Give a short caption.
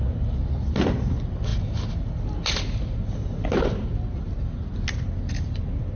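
Sharp percussive impacts.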